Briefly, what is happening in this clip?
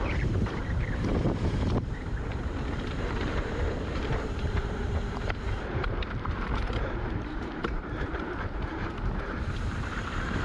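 Wind rushing over the camera microphone during a fast mountain-bike descent of a jump trail, a steady low rumble with scattered knocks from the bike and its tyres.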